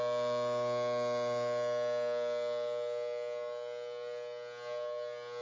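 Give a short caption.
Federal Thunderbolt 1000T siren with a 4/5 chopper sounding a steady two-note chord at full speed, swelling and fading in loudness as the horn rotates.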